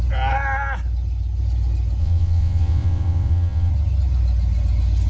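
Classic Ford pickup truck driving, heard from inside the cab: a steady low engine drone with road noise. About three seconds in, the engine note rises briefly.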